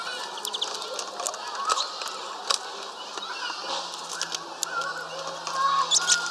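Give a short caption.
Greenfinches feeding at a seed feeder: irregular sharp clicks and taps of beaks working at seeds, with faint bird calls.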